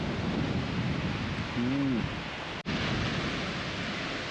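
Steady outdoor wind and surf noise, with a short hummed 'mm' from a person about two seconds in. The sound cuts out for an instant just before three seconds, then carries on slightly brighter.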